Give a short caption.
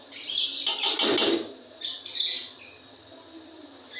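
Small birds chirping in short bursts, a few times over.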